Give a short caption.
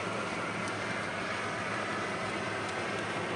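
FMWorld WD102PRO tracked rice combine harvester running under load as it cuts and threshes rice, a steady mechanical din of engine and threshing gear.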